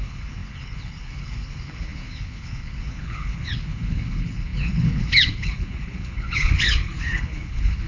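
Small birds calling outdoors: short, sharp chirps that fall quickly in pitch, a few scattered from about three and a half seconds in and a quick cluster about six and a half seconds in, over a steady low rumble.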